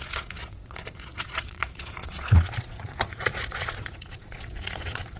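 Plastic candy wrapper crinkling and small items rustling as they are pressed into a small zip pouch: a run of light crackles and clicks, with one louder dull knock about two seconds in.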